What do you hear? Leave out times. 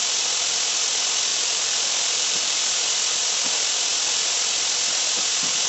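Scattered clicks and knocks.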